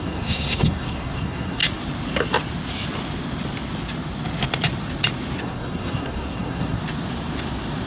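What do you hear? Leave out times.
Colored pencils being handled.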